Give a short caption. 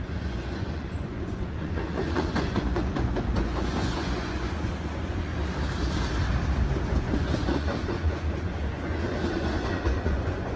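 Double-stack intermodal freight train rolling past close by: a steady rumble of steel wheels on rail, swelling and easing as the cars go by.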